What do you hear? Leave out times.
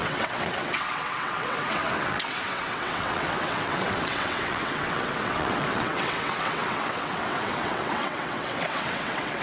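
Ice hockey play in a rink: skates scraping and carving the ice, with scattered sharp clacks of sticks and puck, over a steady murmur of spectators.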